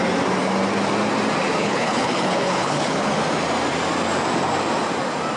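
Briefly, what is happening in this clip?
Steady city background noise.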